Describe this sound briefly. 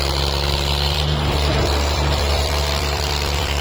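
Tractor diesel engines, one of them a Kubota, running hard under heavy load as two tractors pull against each other in a tug-of-war, making a steady low drone.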